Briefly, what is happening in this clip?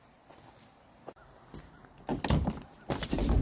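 Rear hatch of a truck camper shell being unlatched and opened.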